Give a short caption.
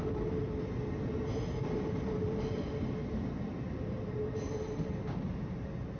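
Class 803 electric train passing along the platform under the station's arched roof: a loud rumble of wheels on rail with a steady high whine and scattered clicks.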